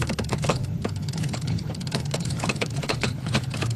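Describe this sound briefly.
Wind rushing over the microphone, with scattered sharp knocks and clicks from the mast and its rigging as a man in a bosun's chair climbs the aluminium mast.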